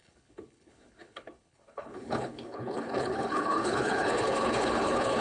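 Bernina B 38 sewing machine stitching through thick hand-knitted wool. It starts about two seconds in and runs steadily and fairly quietly.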